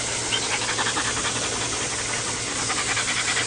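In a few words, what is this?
dog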